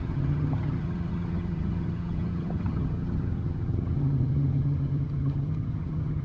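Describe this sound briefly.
2004 Subaru Impreza WRX STI's turbocharged flat-four running through a very loud full catback exhaust.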